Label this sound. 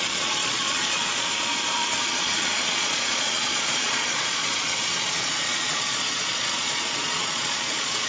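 band sawmill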